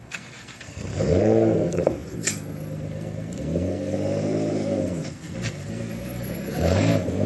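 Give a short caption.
Twin-turbo Infiniti G35's V6 engine revving in repeated bursts, its pitch climbing and falling with each blip.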